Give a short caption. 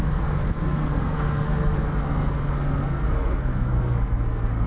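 Mazda MX-5's four-cylinder engine pulling downhill.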